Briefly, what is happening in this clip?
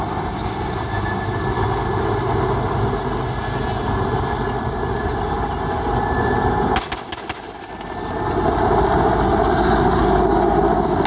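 Mil Mi-8-family transport helicopter flying past close overhead.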